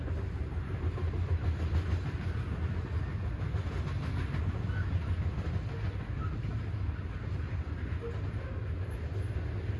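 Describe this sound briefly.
Loaded coal cars of a Norfolk Southern freight train rolling past: a steady low rumble of steel wheels on the rails, with occasional clacks over rail joints.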